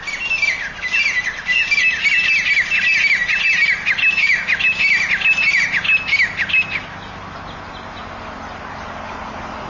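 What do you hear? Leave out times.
Black francolins calling.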